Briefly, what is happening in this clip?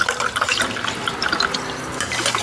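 Fresh orange juice being made and poured into a drinking glass: dripping liquid and glass and dish clinks.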